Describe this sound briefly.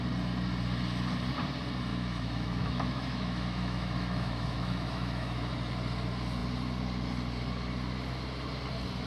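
Caterpillar 320D hydraulic excavator's six-cylinder diesel engine running steadily as the machine works, with a couple of faint knocks.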